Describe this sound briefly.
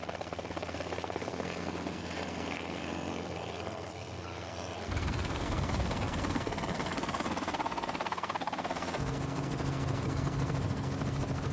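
Helicopter rotor and turbine noise heard from aboard a helicopter: a steady low hum with a rough, beating chop. It changes abruptly several times in level and tone.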